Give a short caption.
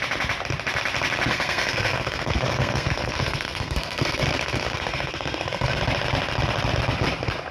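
Machine-gun and rifle fire loaded with blanks, many guns going at once in rapid, overlapping bursts with hardly a pause.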